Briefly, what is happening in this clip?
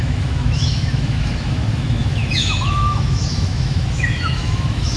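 Birds chirping and calling in short, scattered notes, some quick falling whistles, over a steady low rumble.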